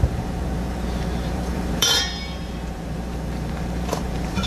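A single metallic clink with a brief high ring about one and a half seconds in, from something striking the stainless steel mixing bowl, followed by a few lighter clicks near the end. A steady low hum runs beneath.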